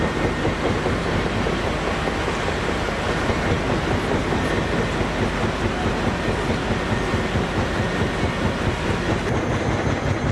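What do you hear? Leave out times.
Heavy diesel engine running steadily, with a rapid, even pulse.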